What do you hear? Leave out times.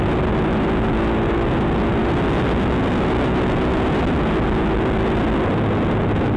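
Motorcycle engine under way.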